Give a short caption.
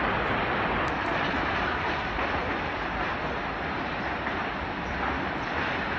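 Strong storm wind rushing with a low rumble as a tornado funnel stands nearby.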